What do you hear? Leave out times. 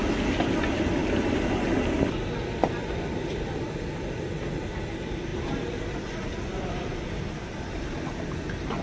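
Steady low roar of the burner under a large aluminium pot of boiling mixed dal, with a few light clicks.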